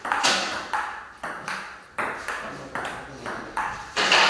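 Table tennis rally: the ball clicks off paddles and the table in quick succession, about two to three hits a second, each with a short echo in the hall.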